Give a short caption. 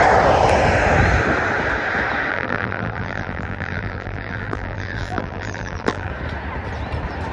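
Passing traffic.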